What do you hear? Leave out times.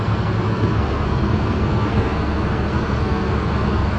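Electric overhead hoist running steadily as it lowers a heavy truck transmission, a constant mechanical hum with no breaks.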